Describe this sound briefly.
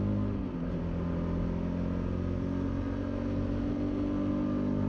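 Motorcycle with a tuned ZY125SR 125cc engine pulling away and accelerating.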